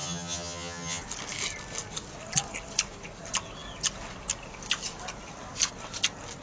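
Chewing of firm mango slices close to the microphone: irregular small crunches and wet mouth clicks.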